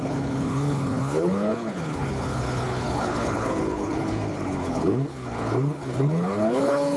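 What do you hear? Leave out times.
Snowmobile engine revved in short repeated bursts as the rider works the sled free where it is stuck in deep snow.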